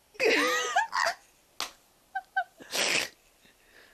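A person laughing hard in a few bursts: a high, squealing laugh with its pitch sliding up and down, a second burst, a sharp click, then a breathy wheezing gasp about three seconds in.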